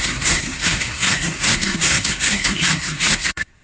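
Cabbage being shredded on a wooden hand cabbage shredder: a quick, even run of scraping strokes as the cabbage is pushed back and forth over the blades. The sound cuts off abruptly about three and a half seconds in.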